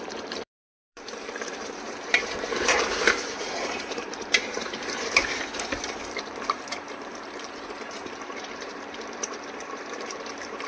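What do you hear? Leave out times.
Kitchen cooking noise: a steady hiss and bubble from the mutton curry cooking in its pot, with scattered clinks and knocks of a utensil against the pot, busiest in two stretches, before and after a momentary break in the sound.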